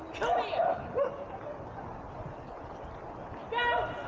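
A dog yipping, several short high-pitched yaps in the first second and a half and another just before the end, with quiet outdoor background noise between them.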